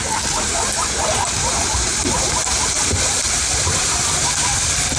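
Green plantain baskets frying in oil: faint, scattered crackling and popping, with a couple of soft knocks about three seconds in.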